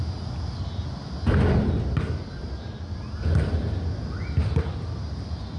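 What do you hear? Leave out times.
Basketball bouncing on a concrete court in single, unevenly spaced bounces.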